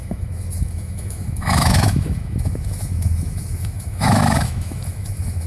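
A trotting horse snorts twice, two short breathy blows about two and a half seconds apart, with faint hoof falls on sand between them.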